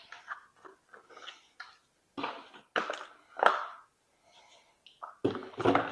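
Irregular rustling, light clicks and knocks of hands working a plastic golf-cart dash panel and its wiring harness, freeing the diagnostic port, in short scattered bursts.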